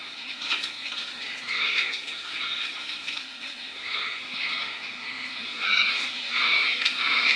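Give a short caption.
Repeated short, pitched animal calls, coming singly, in pairs and in small clusters, over a steady low hum.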